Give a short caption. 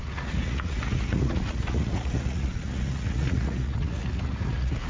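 Wind noise on the microphone as a titanium singlespeed mountain bike descends a loose dirt trail. Heavy low rumble is broken by scattered small clicks and rattles from the tyres and bike over the rough ground.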